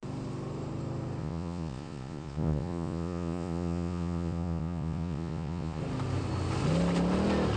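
Amphibious car engine running and revving, its pitch shifting a few times and climbing near the end; the sound starts and cuts off abruptly.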